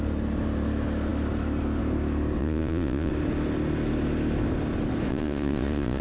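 Motorcycle engine running steadily while riding, with the rush of wind and road noise over the microphone.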